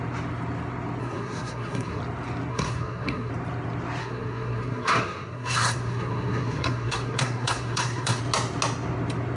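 A chef's knife striking a wooden cutting board in quick, regular chops, about three a second, through the last few seconds, after one louder single knock about halfway through. A steady low hum runs underneath.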